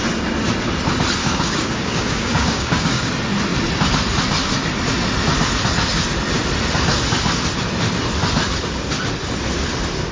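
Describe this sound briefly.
Freight train passing close by, a steady rumble of wagons on the track.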